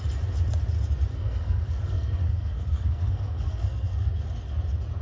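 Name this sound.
freight train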